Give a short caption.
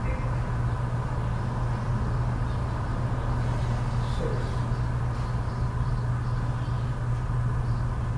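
Steady low machine hum filling a large room, with a fainter steady whine above it and no other distinct events.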